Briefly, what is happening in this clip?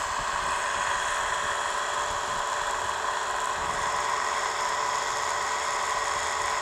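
APQS Turbo Bobbin Winder's electric motor running steadily, spinning a bobbin as thread winds onto it: an even whir with several steady tones.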